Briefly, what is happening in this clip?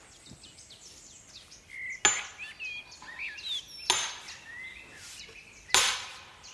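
A large beech round being split by hand: four quick strikes.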